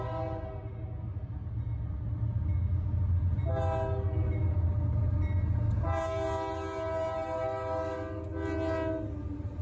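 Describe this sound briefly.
Freight locomotive's multi-tone air horn sounding four blasts.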